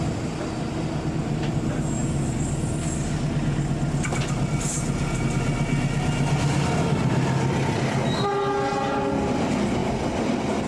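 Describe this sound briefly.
Diesel-electric locomotive hauling a passenger train up a mountain grade: the engine rumbles steadily under load with wheels clacking over the rails.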